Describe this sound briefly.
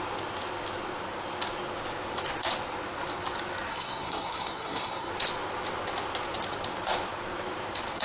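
Computer keyboard keys tapped in scattered strokes over a steady hiss, a few keystrokes louder than the rest.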